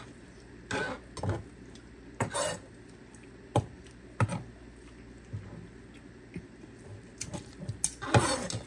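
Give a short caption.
Kitchen utensils and cookware clinking and knocking at irregular intervals, with a steady low hum underneath.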